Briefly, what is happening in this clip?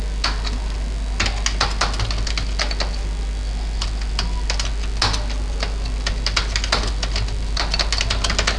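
Typing on a computer keyboard: irregular runs of keystroke clicks as text is entered, over a steady low hum.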